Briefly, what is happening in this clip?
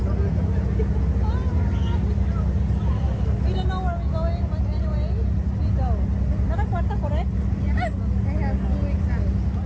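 Wooden abra water taxi's inboard diesel engine running with a steady low drone, under scattered passenger chatter.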